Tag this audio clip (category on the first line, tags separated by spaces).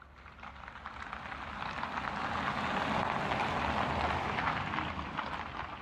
Sound effects > Vehicles
driving electric vehicle